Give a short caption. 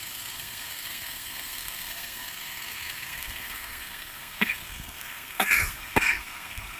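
Steady outdoor background hiss.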